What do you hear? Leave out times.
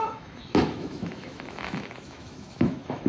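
Fireworks bursting overhead.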